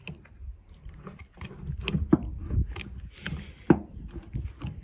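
Lever-action grease gun being pumped into the grease nipples of a tractor hedge cutter's arm: irregular clicks, creaks and crunches of the lever and coupler, with one sharper knock a little before four seconds in.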